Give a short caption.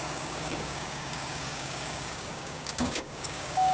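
Steady motor-vehicle noise, with a few sharp clicks and knocks.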